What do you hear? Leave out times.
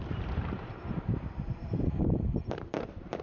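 Aerial fireworks going off.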